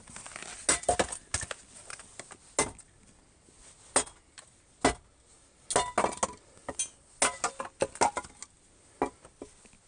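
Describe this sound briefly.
Firewood being split into kindling with a hatchet on a chopping block.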